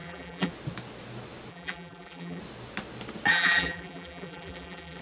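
Fingernails picking at a printed paper sticker on a planner page: a few scattered sharp clicks, then a short papery rasp a little before three and a half seconds in as the sticker peels away.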